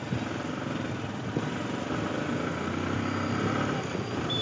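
Motorcycle engine running while riding along a city road, with road and traffic noise.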